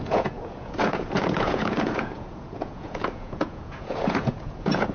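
Small plastic nursery bags and potting substrate being handled, rustling and crackling. The sound comes in three short spells with quiet gaps between: right at the start, for about a second from a second in, and briefly near the end.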